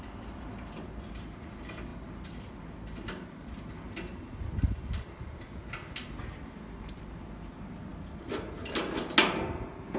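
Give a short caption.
Stainless steel parts of a spiral juicer being taken apart by hand: small metal clicks and clinks from the thumb screws and the perforated filter screen.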